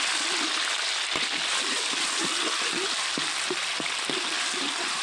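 Red curry paste and whole shallots sizzling in hot oil in a steel wok, with small pops and a few sharp clicks of a metal ladle stirring against the pan.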